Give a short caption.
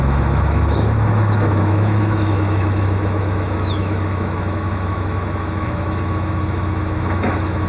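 Peterbilt 330 rear-loader garbage truck's diesel engine running steadily at idle.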